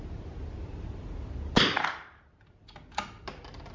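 A single .22 LR rifle shot firing Lapua Long Range ammunition: one sharp crack a little before the middle, with a short echo in the wooden shooting shed. About a second later come a few light clicks, typical of the rifle's bolt being worked.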